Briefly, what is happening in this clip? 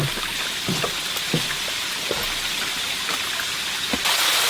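A small forest stream, its water running well with a steady rush.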